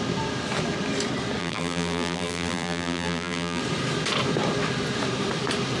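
Red plastic-and-wire shopping cart being pushed, its wheels giving a steady rolling rumble with a few sharp clanks and rattles, the loudest about four seconds in.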